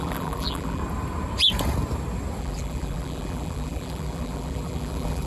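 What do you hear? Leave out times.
House sparrows at a feeder.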